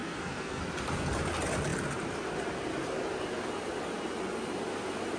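Steady hum of a Barcelona Metro Line 11 500-series light metro train standing at a station platform. About a second in there is a brief clatter of knocks as the passenger doors open.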